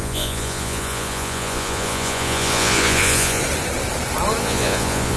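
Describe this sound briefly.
Electric hydraulic power pack running steadily, its pump driving a hydraulic cylinder's rod in and out, over a background of traffic and voices.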